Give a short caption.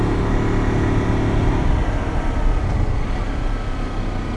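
Motorcycle in motion on a winding downhill road: steady wind rush over the onboard microphone with the engine's low hum underneath.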